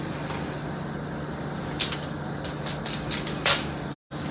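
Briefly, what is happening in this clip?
Plastic markers being handled.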